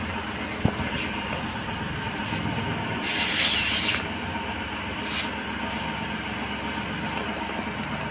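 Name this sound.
tyre valve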